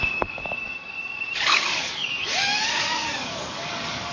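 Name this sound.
drone motors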